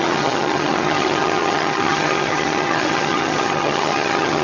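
CNC router spindle running steadily as it cuts grooves into an MDF door panel: a continuous whine with several steady tones over the noise of the cut.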